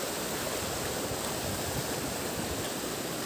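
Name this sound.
river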